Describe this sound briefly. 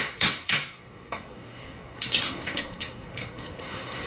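Metal tool clicking and clinking against a wheelchair caster's fork and axle bolt.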